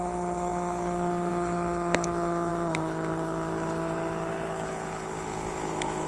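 Small electric air pump of a Gamma automatic blood pressure monitor running with a steady buzz as it inflates the arm cuff. It comes up to speed at the start and drops slightly in pitch about three seconds in. The freshly patched cuff is holding air, with the pressure climbing.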